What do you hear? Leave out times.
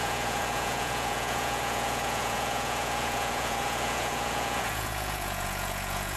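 Diesel tractor engine running under load, its speed stepping up and down several times as the tractor tries to pull a trolley loaded with straw out of mud.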